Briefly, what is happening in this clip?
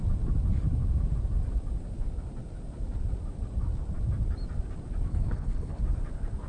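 Wind buffeting an outdoor camera microphone: a loud, gusting low rumble, with rustling as the wearer walks through tussock grass.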